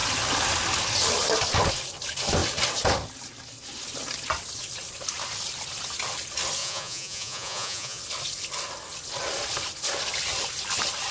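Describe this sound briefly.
Tap water running into a stainless steel colander while hijiki seaweed is rubbed and rinsed in it by hand.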